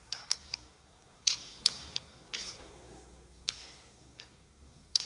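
Draughts pieces clicking onto a wooden draughts board as they are picked up, moved and set down by hand: a run of sharp, irregularly spaced clicks, some in quick pairs.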